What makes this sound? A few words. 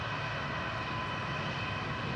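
diesel locomotive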